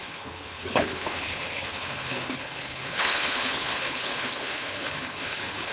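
Onion and chili-powder masala sizzling in hot oil in a wok while a wooden spatula stirs it. There is a light knock about half a second in, and the sizzle gets louder a little past halfway.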